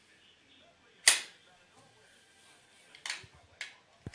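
Toy train set pieces clicking and knocking as they are handled: one sharp, loud click about a second in, then a few softer clicks and dull knocks near the end.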